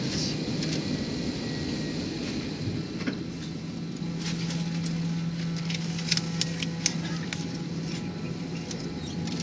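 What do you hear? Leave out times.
Steady low hum inside an Airbus A319 cabin on the ground.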